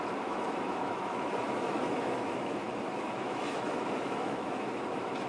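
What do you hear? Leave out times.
Steady road and tyre noise heard from inside a moving car, a constant rumbling hiss with a faint engine hum underneath.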